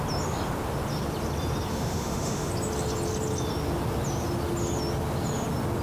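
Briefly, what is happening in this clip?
Outdoor ambience: small birds chirping repeatedly over a steady low background rumble.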